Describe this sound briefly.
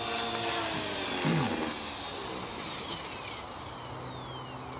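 Electric Align T-Rex 450 Pro RC helicopter's motor and rotor whine, gliding down in pitch a few times as it flies low and comes down onto the grass.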